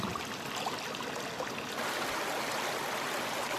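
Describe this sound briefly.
Shallow mountain stream running over rocks.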